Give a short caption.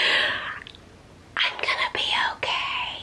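A woman laughing breathily and whispering, in several short breathy bursts with little voice in them.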